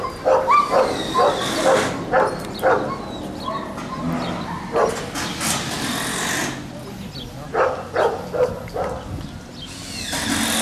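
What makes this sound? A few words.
dog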